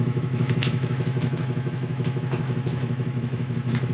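Steady low motor hum with a fast flutter, with light clicks and rustles from handling close to the microphone.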